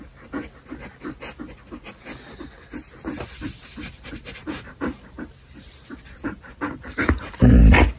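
Alaskan Malamute panting close by, soft breaths about three a second. Near the end, one brief, much louder low-pitched burst.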